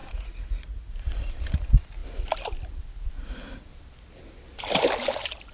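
A large hooked fish splashing and thrashing at the water's surface close to the boat while being played on a rod, with the loudest splash about five seconds in. A single sharp knock comes about two seconds in.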